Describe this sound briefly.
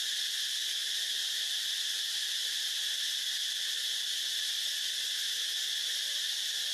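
Dense insect chorus, a steady high-pitched drone that does not change.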